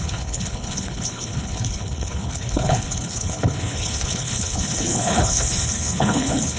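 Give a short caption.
Grilled cheese sandwich frying in margarine in a nonstick pan: a steady sizzling hiss with scattered small pops.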